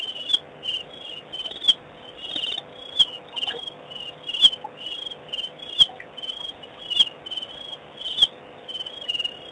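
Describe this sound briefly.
Night chorus of crickets trilling in quick, uneven pulses, with frequent sharp clicks throughout.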